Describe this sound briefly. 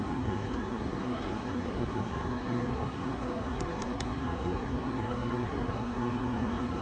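Steady electrical mains hum: a low drone with several evenly spaced higher tones above it, unchanging throughout. A few faint sharp ticks stand out now and then.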